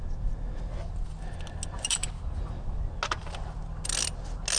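A few short metallic clatters and scrapes of a spark plug socket and ratchet being worked on an engine's spark plug, the loudest near the end, over a low steady hum.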